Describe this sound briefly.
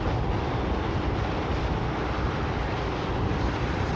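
Racing kart engine running steadily at speed, with heavy rumble and rushing noise and no letup.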